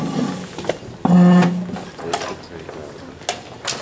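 Wooden chess pieces being set down and chess-clock buttons pressed in quick blitz play: sharp clicks near the start and three more in the second half. About a second in there is a brief loud voice.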